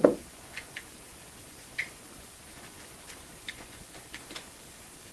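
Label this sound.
kitten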